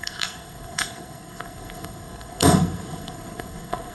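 Metal parts of a Motion Pro 39 mm fork seal driver (split collar and sleeve) clicking as they are handled. There are a few light clicks, a sharper click about a second in, and one louder knock with a short ring-out about two and a half seconds in.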